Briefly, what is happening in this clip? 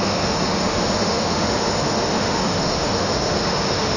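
A steady, high chorus of chirring insects over a low, even hum.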